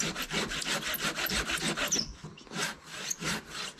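Hand saw cutting through the base of a standing conifer trunk to fell it: quick, even back-and-forth strokes, about five a second, that break off a little past two seconds in, followed by a few slower strokes.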